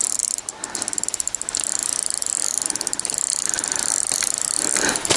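Spinning reel's drag clicking rapidly in uneven surges as a large taimen strips braided line off it against the bent rod.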